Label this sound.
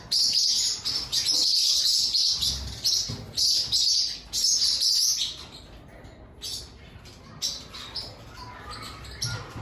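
budgerigar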